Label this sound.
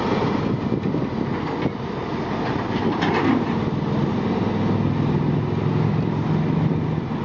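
truck engine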